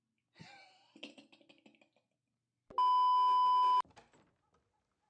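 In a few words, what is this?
censor bleep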